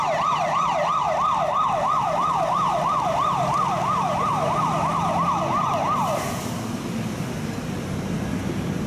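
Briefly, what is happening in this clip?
London Fire Brigade pump ladder's siren, over street traffic noise.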